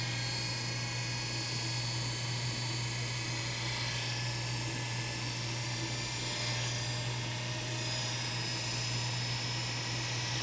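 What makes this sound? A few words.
hair clippers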